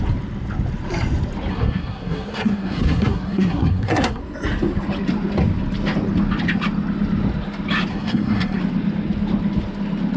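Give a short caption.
Outboard motor running steadily at low speed, a constant low hum, with scattered sharp knocks and clicks of handling on an aluminium boat.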